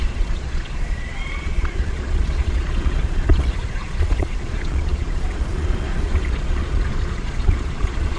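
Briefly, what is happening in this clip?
Lake water lapping and sloshing right at a camera held at the waterline, a steady low rumble broken by many small splashes and knocks.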